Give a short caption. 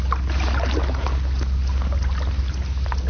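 Kayak paddle dipping in calm water, with scattered drips and small splashes from the paddle blades over a steady low rumble.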